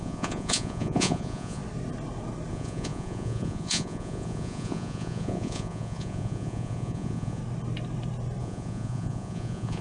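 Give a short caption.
Scattered clicks and knocks of an AJA KONA 4 capture card being fitted into a desktop PC's expansion slot and cables being handled inside the open case. Underneath is a steady low hum, the computer's power-supply fan still running because the machine had not fully shut down.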